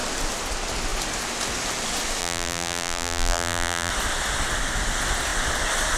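Breaking surf washing up the beach, mixed with wind buffeting the microphone: a steady rushing noise with a fluttering low rumble, growing brighter about three and a half seconds in.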